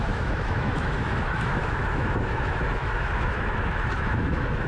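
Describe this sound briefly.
Steady wind rush on a bike-mounted camera's microphone, mixed with tyre and road noise from a road bike riding in a racing pack at speed.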